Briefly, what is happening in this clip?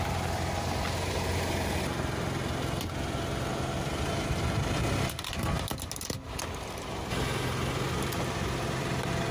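A car engine runs low and steady while its tyre rolls over and crushes objects, giving many sharp cracks and crunches.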